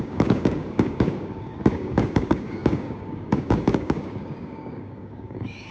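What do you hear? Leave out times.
Aerial fireworks shells bursting.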